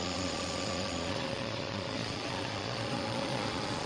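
Steady mechanical hum of background machinery, with a low drone and a thin high tone held throughout.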